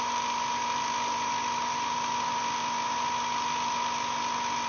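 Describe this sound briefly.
Light clicks and handling noise.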